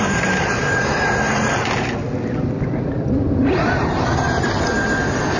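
A Traxxas Slash 2WD RC short-course truck driving and sliding on loose dirt: a steady faint high motor whine over the hiss of tyres throwing up dirt.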